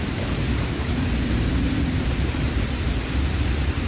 Sound effects > Natural elements and explosions
THUN-Samsung Galaxy Smartphone, CU Boom, Big, Rumble, Distant Static Like Rain Nicholas Judy TDC
A big thunder boom, then rumble with distant static-like rain.
big, boom, distant, Phone-recording, rain, rumble, static, thunder